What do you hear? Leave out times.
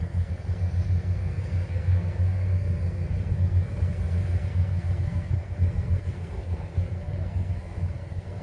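Kubota DC70 rice combine harvester's diesel engine running under load while it cuts and threshes rice, a steady low drone.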